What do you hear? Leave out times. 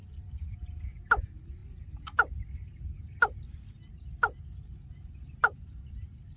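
Watercock calling.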